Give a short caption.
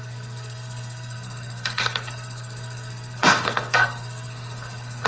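A Bouvier des Flandres dog crunching hard treats.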